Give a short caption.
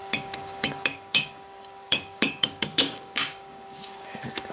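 Steel parts of a three-jaw lathe chuck clicking and knocking as the toothed scroll ring is worked down into the chuck body, a tight fit.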